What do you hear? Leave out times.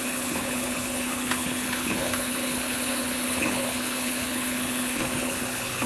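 Original Prusa 3D printer laying down its first layer.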